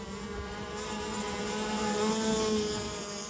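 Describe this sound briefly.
Two gas-powered RC speedboats racing at full speed, their small two-stroke engines loud and high-revving, each pitch rising and falling as the boats throttle and turn.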